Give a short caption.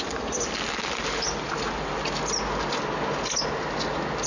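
Small birds chirping outside.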